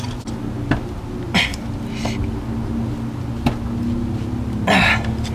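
Light clicks and taps of a hand tool gripping a stuck, overtightened oil filter, with a man's short strained grunt about four and a half seconds in, over a steady low hum.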